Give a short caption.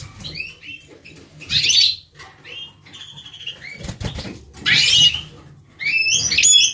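Caged European goldfinch (Carduelis carduelis major) singing.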